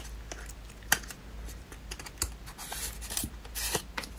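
Paper leaflets and thin white card being handled and slid out of a cardboard sleeve: scattered light clicks and brief rustles of paper on card.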